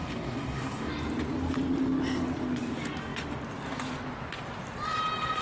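Indistinct voices in the background over a low steady hum, with a few sharp clicks and a brief high-pitched call near the end.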